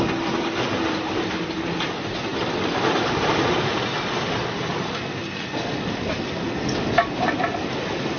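Scrap-handling crane lifting and tipping a steel container of smouldering scrap, with heavy metallic scraping, clanking and rumbling. A steady tone fades out about one and a half seconds in, and a few sharp metal clanks ring out about six and a half seconds in, over the hiss of a fire hose jet.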